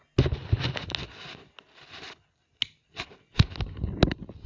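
Crackling, scraping handling noise on the recording device's microphone as it is moved and rubbed, with several sharp clicks and knocks.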